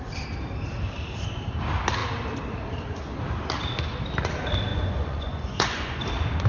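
Badminton being played on a hardwood gym court: a few sharp hits of rackets on shuttlecocks and short squeaks of sneakers on the floor, over the steady hum of a large hall.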